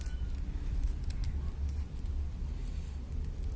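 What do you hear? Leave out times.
A small metal keychain laser pointer being handled: light scrapes and clicks as its battery section is screwed shut and its buttons are pressed.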